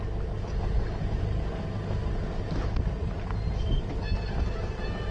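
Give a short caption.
Steady low rumble aboard a fishing boat at sea, with a couple of sharp clicks.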